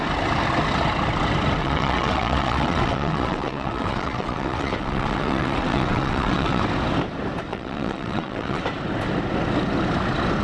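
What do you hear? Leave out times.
Class 37 diesel locomotive with its English Electric V12 engine running as it draws its train of coaches past.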